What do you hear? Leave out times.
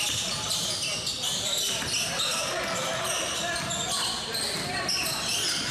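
Basketball game in a gym: a ball bouncing on the hardwood court amid overlapping shouts and chatter from players and spectators, echoing in the large hall.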